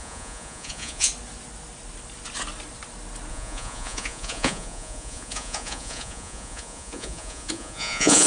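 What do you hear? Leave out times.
Pneumatic hammer driving an intake valve guide into a Mopar 318 cylinder head. Light clicks of tools being handled.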